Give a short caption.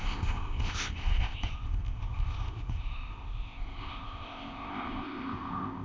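Off-road race vehicles' engines revving in the distance, the pitch rising and falling as they work through the course.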